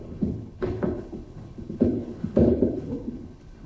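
Microphone being adjusted on its stand: a handful of short handling knocks and rubs, the loudest about two and a half seconds in.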